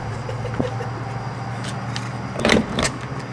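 A steady low hum with a few light clicks, then a short clatter about two and a half seconds in as a gas pump nozzle is handled at a vehicle's fuel filler neck.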